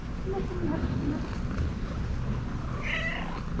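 Domestic cat purring while being stroked: a steady, rough low rumble. A short high meow about three seconds in.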